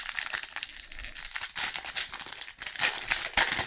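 Shiny foil wrapper of a 1991 Fleer Ultra football card pack crinkling and tearing as it is pulled open by hand. The crackling is loudest about three seconds in.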